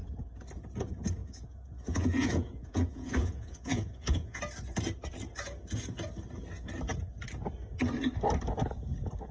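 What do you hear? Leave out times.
Irregular knocks, scrapes and clatter of built-up ice being broken loose and picked out by hand from a freezer floor below the evaporator coil.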